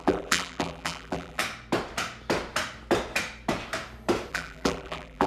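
Pogo stick bouncing: a steady run of sharp thumps, about four a second.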